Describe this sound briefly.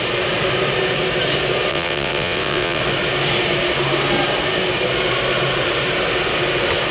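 Indoor electric go-kart running, heard from on board: a steady motor hum with a constant whine over rolling noise.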